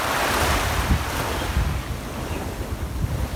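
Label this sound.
ocean waves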